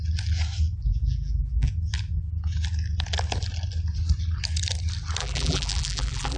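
Gloved hands scraping and pulling at loose soil and debris, a run of crunching and crackling that is sparse at first and turns dense and louder about halfway through.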